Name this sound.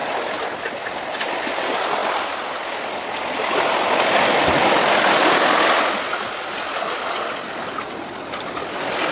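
waves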